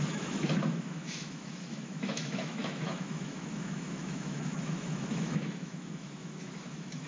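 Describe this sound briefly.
Scattered light clicks of an oriental turtle dove's beak pecking sunflower seeds from a metal tray, over a steady low rumble.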